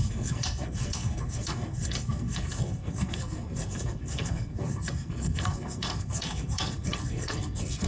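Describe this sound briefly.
Small, irregularly spaced metallic clicks as screws are worked loose from beneath a brass clock case.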